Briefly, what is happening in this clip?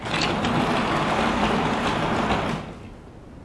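Model railway train running along the track.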